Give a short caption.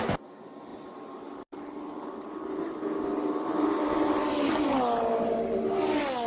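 Rally car engine revving hard and climbing in pitch through the gears, dropping back at each gear change. The sound comes in several short cuts.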